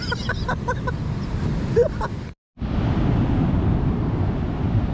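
Pacific surf breaking and washing over rocks, a steady rushing noise mixed with wind buffeting the microphone. A few brief faint sounds come in the first two seconds; the sound drops out for a moment about two and a half seconds in, then the surf and wind continue evenly.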